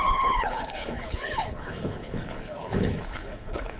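People's voices calling out. A long high call breaks off sharply about half a second in, a quick warbling call follows, and a louder lower voice comes near the three-second mark, over a steady low rumble.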